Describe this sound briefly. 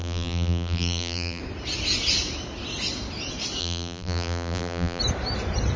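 Small birds chirping and twittering over a low outdoor rumble.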